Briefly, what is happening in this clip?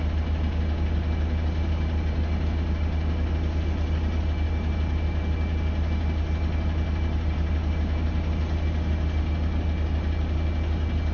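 Alexander Dennis Enviro200 MMC bus's diesel engine idling steadily, heard from inside the saloon, with a deep steady hum and a thin steady high whine above it.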